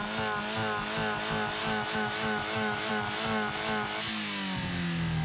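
Engine held at high revs, its pitch wavering up and down in a steady rhythm, then the revs fall away steadily about four and a half seconds in.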